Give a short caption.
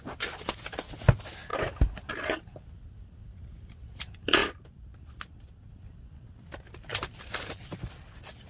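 Plastic shrink wrap being torn and peeled off album packaging, crinkling in irregular rustles, with sharp clicks and taps of the album cases being handled on a table.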